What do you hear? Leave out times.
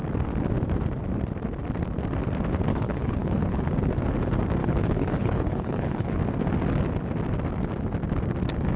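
Airflow rushing past a camera mounted under a Grob 103 glider's fuselage while on aerotow: a loud, steady wind noise on the microphone, heaviest in the low end.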